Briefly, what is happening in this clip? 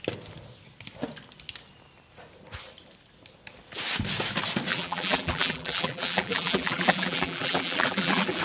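Hands-on massage percussion: scattered single taps.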